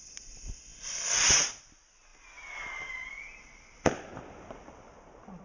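New Year's Eve fireworks: a hiss swells and cuts off about a second in, a faint whistle follows, then a single sharp bang about three and a half seconds in as a firework bursts into sparks. A few faint pops sound between them.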